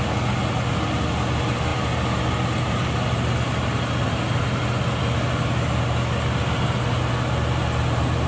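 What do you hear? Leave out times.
Zoomlion 100E rice combine harvester's engine running steadily with a strong low hum as the machine moves on its tracks and begins cutting into standing rice.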